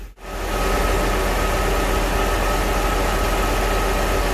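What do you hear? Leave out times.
Mercedes M119 5.0-litre V8 idling smoothly and steadily with new distributor caps fitted, no misfire heard.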